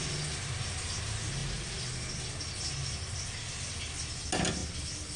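Hot sugar syrup poured into semolina roasted in ghee in a steel kadhai, sizzling with a steady hiss. A single sharp metal clank about four and a half seconds in.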